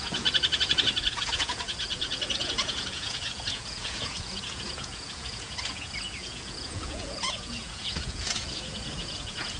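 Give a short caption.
Wild birds calling and chattering in short, scattered calls over a steady, high-pitched insect drone.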